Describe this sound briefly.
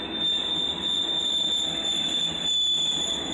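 Freight train of tank cars and a covered hopper rolling past close by, steel wheels rumbling and clattering on the rails.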